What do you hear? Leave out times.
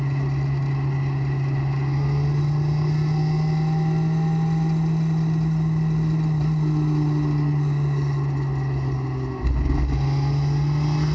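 Honda S2000's inline-four engine heard from inside the cockpit.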